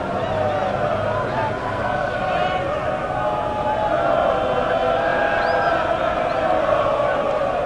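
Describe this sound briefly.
Football stadium crowd: a steady hubbub of many voices shouting and calling during open play.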